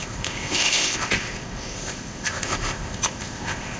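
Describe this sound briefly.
Hand tools working on metal as a car's rear shock absorber is fitted: irregular clicks and light metallic taps.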